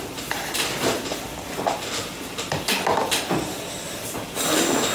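Eating sounds: a metal fork clicking and scraping in a paper cup of instant noodles, a scatter of light, irregular knocks.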